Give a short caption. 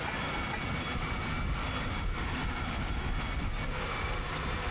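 Case IH Magnum 380CVT tractor running under load, pulling a John Deere 2510H anhydrous ammonia applicator bar through the soil: a steady engine drone with the rattle of the applicator.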